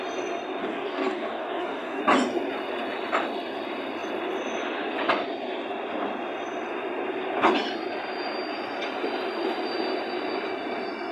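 Freight train of hopper wagons rolling past with a steady rumble of wheels on rails and a thin, high wheel squeal. Four sharp metallic clanks come at irregular intervals, at about two and a half, three and a half, five and a half and seven and a half seconds in.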